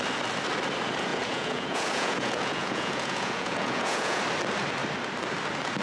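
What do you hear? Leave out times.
A continuous din of many distant fireworks going off at once across a city.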